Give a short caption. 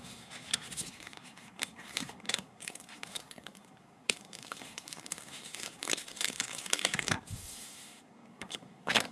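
Paper stickers and sheets handled close up: stickers peeling off their backing with a tearing crackle, paper rustling, and light taps and clicks.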